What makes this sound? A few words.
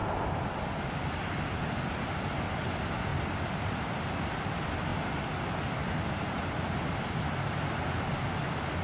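freight train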